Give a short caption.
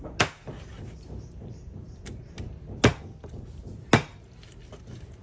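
Chef's knife chopping raw chicken skin on a wooden cutting board.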